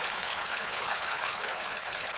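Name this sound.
rain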